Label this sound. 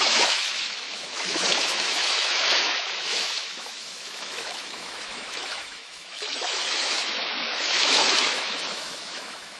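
waves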